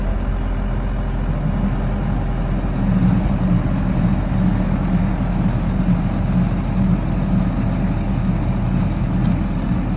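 Tractor engine running steadily with a low, even drone that grows a little louder about one and a half seconds in.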